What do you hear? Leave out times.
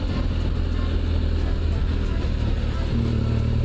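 Motorcycle engine running as the bike rides along a winding road, heard from a camera mounted on the bike.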